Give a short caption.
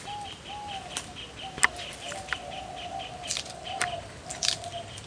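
Birds calling.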